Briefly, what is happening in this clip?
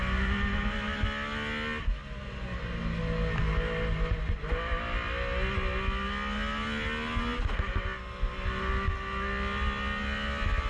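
Metro 6R4 rally car's V6 engine heard from inside the cockpit at full pace. The revs climb through each gear and drop at every shift, again and again, with hard dips at the gear changes.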